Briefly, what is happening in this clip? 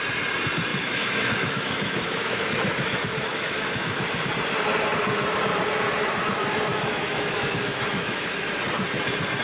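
VL11 DC electric locomotive hauling a container freight train as it approaches: a steady rumble and clatter of wheels on the rails.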